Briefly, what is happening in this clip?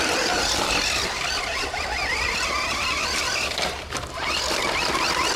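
Twin electric motors of a Nikko New Super Dictator 1/8-scale RC buggy whining.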